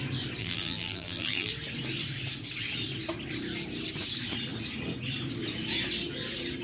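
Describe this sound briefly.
A chorus of many caged birds chirping without pause, with wings flapping now and then against the cages.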